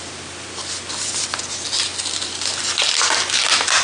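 Paper wrapping handled and opened by hand: soft rustling at first, then a quick run of sharp crinkles near the end.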